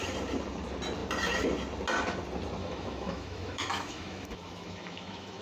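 A spatula stirring thick curry in a non-stick kadai, knocking and scraping against the pan four or five times.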